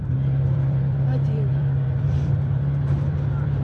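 Van engine and road noise heard from inside the moving vehicle's cabin: a steady low drone that steps up in pitch just after the start and then holds.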